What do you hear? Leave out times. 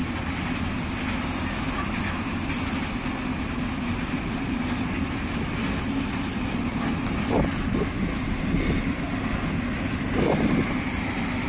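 Freight train of open-top wagons rolling past, a steady rumble of steel wheels on rail.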